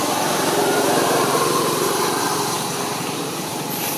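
A small engine running steadily, growing a little louder about half a second in and then slowly fading.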